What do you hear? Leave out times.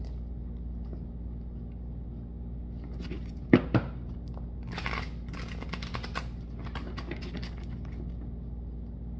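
Tarot cards handled and shuffled on a tabletop.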